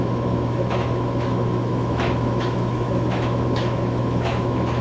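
Plastic toy katana swishing through the air as it is spun, about ten short whooshes falling in pairs roughly once a second, over a steady electrical hum.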